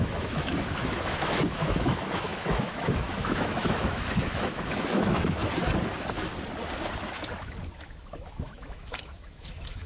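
A large oilfish thrashing at the surface beside the boat's hull, throwing up heavy splashing water. The splashing dies down about seven seconds in, leaving a few knocks and small splashes.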